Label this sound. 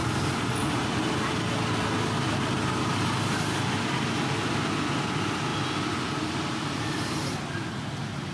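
traffic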